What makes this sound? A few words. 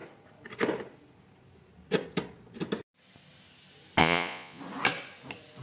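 wood knocks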